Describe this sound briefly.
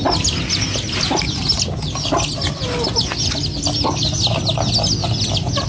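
Chickens clucking with a steady high chirping, over irregular clicks and crunches of puppies chewing food in a metal bowl.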